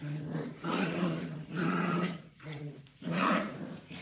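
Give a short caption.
Border collies play-growling almost continuously as they wrestle and pile onto one dog, in long low rumbles with brief pauses.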